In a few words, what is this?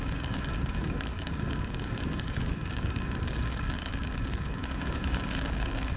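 wind noise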